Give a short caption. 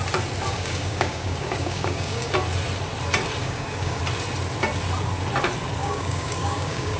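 Tofu cubes, green chilies and onions sizzling in a frying pan while two wooden spatulas stir and toss them, with irregular clicks and scrapes of wood against the pan.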